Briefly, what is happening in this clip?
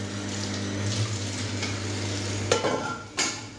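Tap water running into a kitchen sink while dishes are washed by hand, with scattered clinks of dishes and cutlery.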